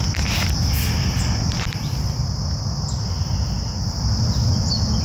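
Crickets chirring steadily in a high, continuous drone, over a low rumble, with one sharp click about one and a half seconds in.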